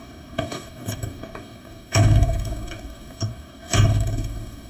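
A metal ruler held over a desk edge is twanged twice, about two seconds apart: each pluck starts sharply and leaves a low buzzing vibration that dies away over about a second and a half. The length of ruler hanging over the edge sets the pitch of the vibration. A few light clicks come before the first twang.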